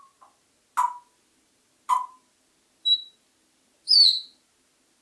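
African grey parrot calling: three short, sharp calls about a second apart, then a brief high whistle and a louder whistle that falls in pitch.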